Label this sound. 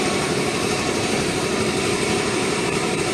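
air compressor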